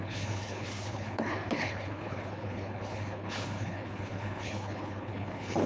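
A steady low mechanical hum, with two sharp clinks about one and a half seconds in and a clatter near the end as a plate of rice is set on the table.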